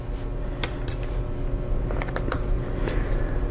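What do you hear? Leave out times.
Scattered light clicks and small clatters of a screwdriver and small parts as laptop cooling fans are screwed back into place, over a steady low hum.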